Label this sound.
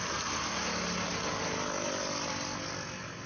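vehicle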